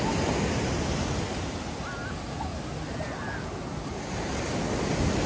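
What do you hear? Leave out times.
Ocean surf washing onto a sandy beach.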